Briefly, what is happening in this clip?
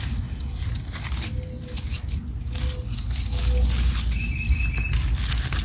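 Romaine lettuce leaves snapped off and rustled by hand, a string of small tearing snaps and crinkles.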